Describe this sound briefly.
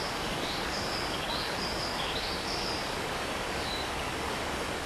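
Steady rush of a rainforest stream.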